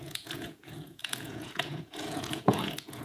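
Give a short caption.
Uncapping knife and uncapping fork scraping and tearing the wax cappings off a frame of honeycomb: runs of short, rough scraping strokes.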